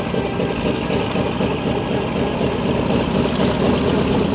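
Grumman F4F-3 Wildcat's Pratt & Whitney R-1830 Twin Wasp radial engine running steadily at taxi power, loud and even.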